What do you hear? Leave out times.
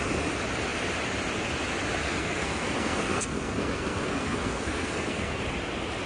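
Mahi River rapids rushing over rocks: a steady rush of white water.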